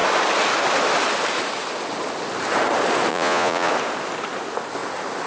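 Ocean surf breaking on a sandy beach: two waves swell and fade, about two seconds apart.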